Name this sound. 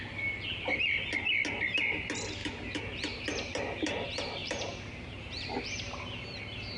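bird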